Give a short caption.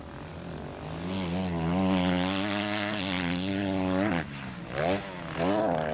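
Motocross dirt bike engine revving up and dropping off again and again as the throttle is worked.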